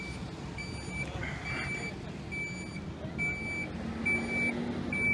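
Vehicle backup alarm beeping steadily, about one beep a second, over a low engine rumble.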